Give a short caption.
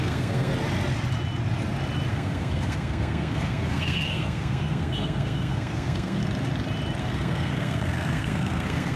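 Busy street traffic with a steady low engine rumble.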